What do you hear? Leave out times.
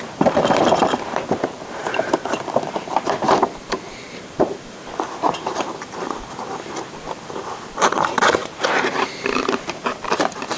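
A toy's clear plastic and cardboard window box being handled and opened.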